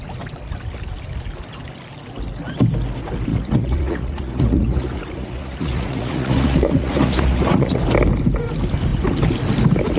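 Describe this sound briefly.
RS300 sailing dinghy's hull rushing and slapping through the water, with wind buffeting the microphone.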